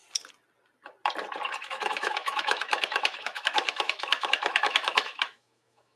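A paintbrush swished briskly in a jar of rinse water, rattling against the container's sides in a fast run of clicks for about four seconds.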